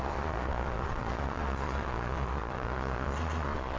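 Steady traffic noise from a busy multi-lane highway, with a low rumble underneath.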